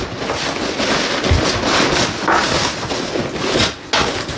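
A zipped fabric storage bag being opened and rummaged through: rustling, with a few sharp knocks, the loudest about two and a half seconds in.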